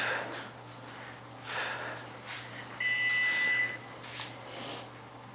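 A person breathing hard under exertion during a set of dumbbell lateral raises, with sharp breaths about every second or two. About three seconds in, a steady high-pitched beep lasts about a second and is the loudest sound.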